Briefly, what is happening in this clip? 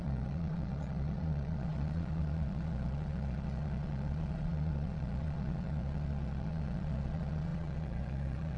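Compact tractor's engine running steadily close by.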